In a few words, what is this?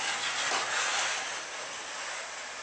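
luge sled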